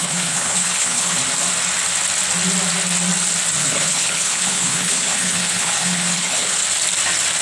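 Steady sizzling hiss of a thin poppy-seed paste gravy simmering in a frying pan.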